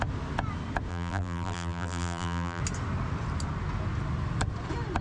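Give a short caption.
Cleaver chopping roast beef on a thick round wooden chopping block.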